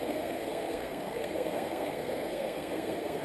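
Small shallow stream running steadily, a continuous rush of water.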